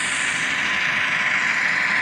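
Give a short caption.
N scale model train running past on the track.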